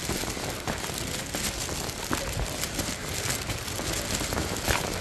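Footsteps of a person walking on a stone path and steps, sharp scuffs about every half second to a second, over a steady outdoor hiss.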